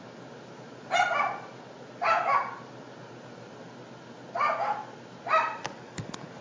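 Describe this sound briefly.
Dog yapping.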